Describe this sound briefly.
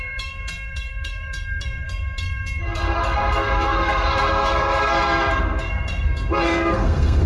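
Diesel locomotive air horn sounding a chord in the grade-crossing pattern, long, long, short, long.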